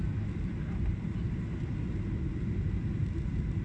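Boeing 737-800's cabin noise on approach: a steady low rumble of its CFM56 jet engines and the airflow, heard from inside the cabin, with a faint steady high whine.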